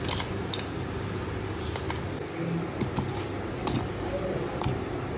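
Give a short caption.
Light taps and clicks of onion, ginger, garlic and tomato pieces being dropped into a stainless steel mixer-grinder jar, over a low steady hum.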